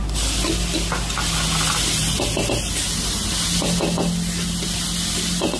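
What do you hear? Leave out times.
Stir-fry sizzling hard in a hot wok, with a metal ladle scraping and clinking against the pan as the food is stirred.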